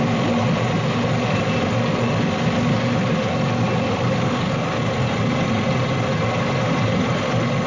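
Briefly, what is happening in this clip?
Johnson 15 hp two-stroke outboard motor running steadily at a constant speed.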